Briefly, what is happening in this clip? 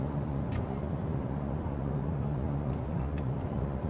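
Steady low rumbling outdoor noise at an even level, with a few faint clicks.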